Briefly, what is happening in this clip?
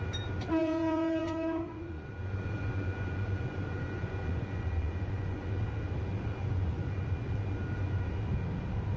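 Electric multiple-unit train running steadily, heard from the driver's cab, with a steady whine over the running rumble.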